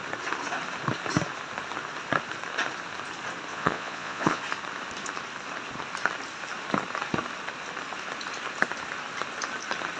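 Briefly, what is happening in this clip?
Steady rain falling, with scattered close, sharp ticks of drops striking.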